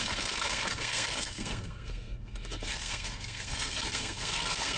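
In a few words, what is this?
paper wrapper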